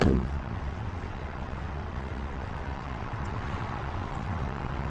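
Steady outdoor street noise with a heavy low rumble, with a short falling tone about a quarter-second in.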